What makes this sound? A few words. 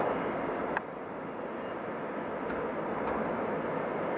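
background noise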